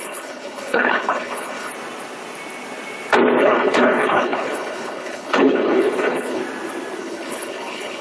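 Aerial firework shells bursting: four sharp booms, about a second in, twice close together past the three-second mark, and once more near the middle, each trailing off in a rolling echo.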